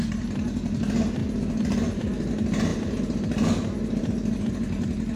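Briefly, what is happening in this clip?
Custom Kawasaki VN500 motorcycle engine running at idle.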